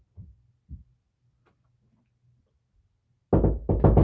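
Footsteps coming up a flight of stairs: three soft, low thumps about half a second apart, then quiet. A much louder sound cuts in near the end.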